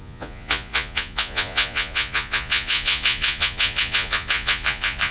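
A makeup brush rubbed quickly back and forth, a fast even run of short scratchy strokes, about six or seven a second, starting under a second in and stopping shortly before the end.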